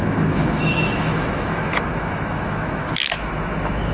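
A full-face motorcycle helmet being pulled on over the head, with a short scrape about three seconds in, over a steady low hum.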